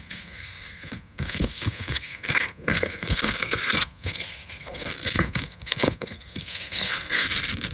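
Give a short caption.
Paper and cardboard packaging from a phone box being handled and torn: irregular short rustles, scrapes and tearing sounds with sharp clicks, as a coiled charging cable in its paper wrap and paper inserts are lifted out.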